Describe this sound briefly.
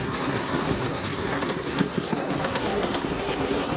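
Miniature park train rolling past at low speed, its cars' small wheels clicking and clattering steadily over the narrow-gauge track.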